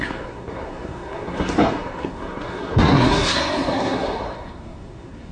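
A single loud bang about three seconds in, ringing and echoing for over a second through a large empty room, after a few faint knocks.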